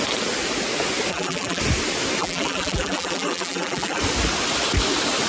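Steady rushing noise, with a few scattered knocks and scuffs as the hiker steps on steep rock and grips a fixed rope.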